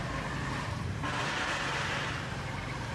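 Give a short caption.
Steady low engine hum.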